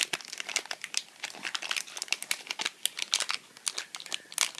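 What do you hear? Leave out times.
Clear cellophane wrapping crinkling and crackling in quick, irregular bursts as it is peeled off a bar of handmade soap.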